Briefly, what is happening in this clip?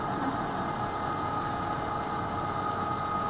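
Bridgeport milling machine's spindle driving a hole cutter down through 2-inch schedule 40 steel pipe on power feed: a steady cutting sound with a high, even whine, past the rough start where the cutter enters the pipe's curved wall.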